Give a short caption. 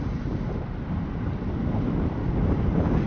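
Heavy wind noise buffeting the microphone of a camera riding along with a group of road bicycles, a dense low rumble with hiss.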